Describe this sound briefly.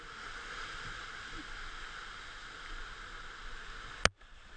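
Rushing whitewater of a steep creek rapid heard from a kayak running it, with sharp splashes and knocks several times.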